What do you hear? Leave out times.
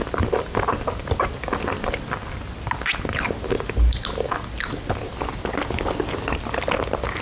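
A person chewing soft, chewy injeolmi rice cakes filled with cream cheese: a steady run of wet mouth clicks and smacks.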